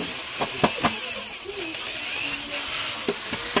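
Corded electric drill running, boring a hole through a metal frame bar, its whine wavering in pitch. Several sharp clicks about half a second in and again near the end.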